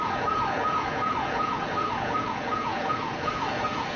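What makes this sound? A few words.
siren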